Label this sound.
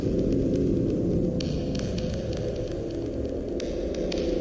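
ambient drone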